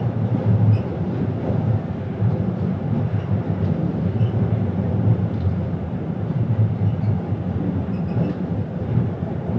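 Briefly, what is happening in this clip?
Steady low rumble of the car ferry Jumbo Ferry Aoi underway, heard aboard: a continuous drone of engine and hull noise that swells and eases slightly without stopping.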